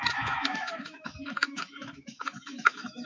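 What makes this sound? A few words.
rooster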